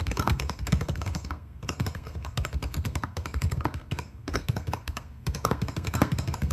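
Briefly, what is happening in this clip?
Fast continuous typing on a stock TG3 police-car keyboard, its pre-retool Cherry MX Black switches topped with heavy, tactile silicone domes under uniform R1 keycaps. The key clicks run densely, with a few short pauses now and then.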